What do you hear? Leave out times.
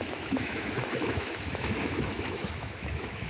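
Small waves lapping and splashing against stone steps at the water's edge, with wind buffeting the microphone in uneven gusts.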